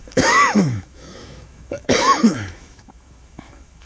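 A man coughing twice, about a second and a half apart, each cough trailing off with a falling pitch.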